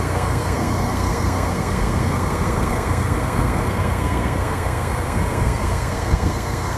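Motorcycle engine running steadily at cruising speed, heard from the rider's seat, with a constant low rumble of wind and road noise on the microphone.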